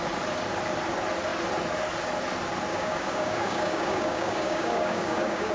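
A water turbine running, with water rushing through it and its gearing and line shaft turning: a steady, loud rush with faint mechanical tones over it.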